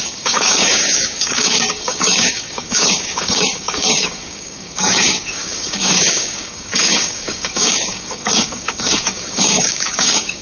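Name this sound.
weeding tool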